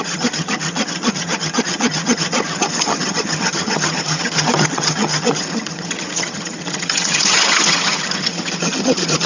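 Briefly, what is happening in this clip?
Hand saw cutting through a thin standing tree trunk, with rapid back-and-forth strokes through the wood.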